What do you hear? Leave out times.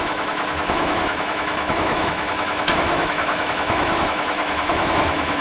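Predom-Polar Westa 85 front-loading washing machine washing: the drum turns wet laundry with a steady mechanical running noise and a faint repeating rhythm.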